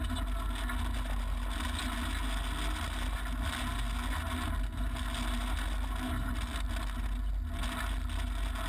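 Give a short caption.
Mitsubishi Lancer Evolution IX rally car's turbocharged four-cylinder engine running hard on a gravel stage, heard from inside the cabin.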